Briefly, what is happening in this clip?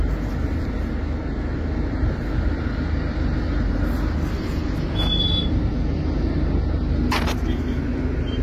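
Steady low rumble of a car's engine and road noise, heard from inside the cabin in slow-moving traffic, with a few faint, brief high-pitched sounds over it.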